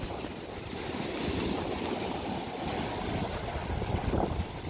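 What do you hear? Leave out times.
Strong wind buffeting the microphone over the wash of rough surf breaking on the shore.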